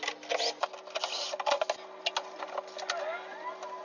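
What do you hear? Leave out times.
Scattered clicks, knocks and scrapes from handling tools and fitting PVC drain pipe and a P-trap, with a faint steady hum underneath for long stretches.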